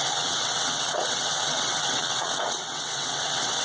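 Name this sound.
frying oil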